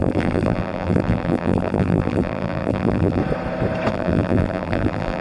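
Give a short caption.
Irregular knocks, clicks and clatter of gear being handled on a moored trimaran's deck.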